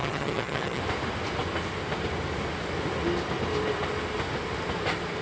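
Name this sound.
train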